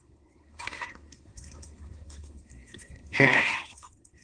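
Water splashing and dripping as a hooked crappie is brought out of the water, with a short splash about half a second in. Two short vocal exclamations come near the end.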